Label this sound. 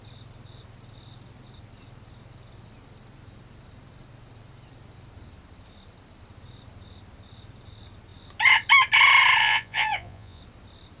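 rooster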